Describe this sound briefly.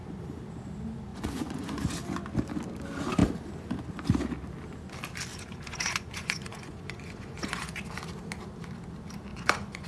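Close handling of a Louis Vuitton canvas-and-leather handbag: its brass zipper being worked, rustling and crinkling, and scattered light clicks and taps of the metal hardware.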